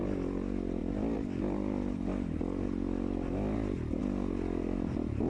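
Yamaha YZ250FX dirt bike's single-cylinder four-stroke engine running under a varying throttle, its pitch rising and falling as it climbs a rocky trail.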